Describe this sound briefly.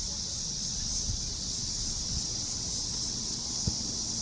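Steady high-pitched drone of summer insects.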